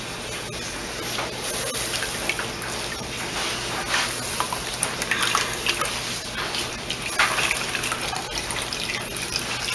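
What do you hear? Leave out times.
Herbal infused oil dripping and trickling out of a squeezed cloth milk bag through a mesh strainer into a steel bowl, in an uneven patter, with the handling of the wet bag in gloved hands.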